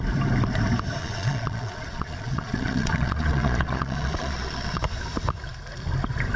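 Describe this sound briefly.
Underwater sound of scuba breathing through a regulator.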